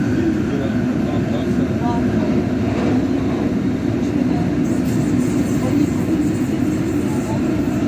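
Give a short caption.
Siemens B80 light-rail car running along its track, heard from inside the passenger cabin: a steady rumble of wheels on rail with a faint motor whine over it.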